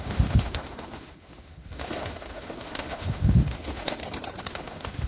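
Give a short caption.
A flock of domestic fancy pigeons cooing, with scattered sharp wing flaps as the birds come out of the loft.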